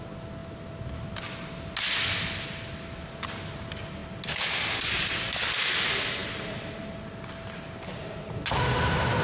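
Bamboo shinai striking and clashing in a kendo bout: sharp cracks about one and a half seconds in, a flurry a few seconds later and the loudest near the end, each ringing on in the hall's echo.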